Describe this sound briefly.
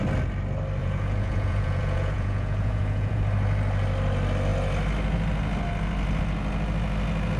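Case 1845C skid steer's Case 4-390 four-cylinder diesel engine running steadily as the machine is driven and turned on dirt.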